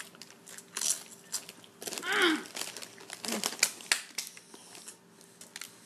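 Crinkling and rustling of a foil chip bag as it is handled, with scattered crunchy clicks from chips being bitten. A brief wavering vocal sound about two and a half seconds in.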